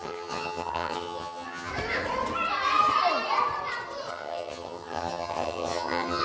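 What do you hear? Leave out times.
A group of young children chattering and calling out over one another, many small voices at once.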